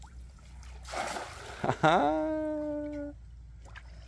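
A cast net splashing down onto the river water about a second in. It is followed by a person's long held shout, rising in pitch and then holding level for just over a second, which is the loudest sound.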